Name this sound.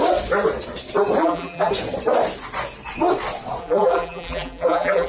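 dog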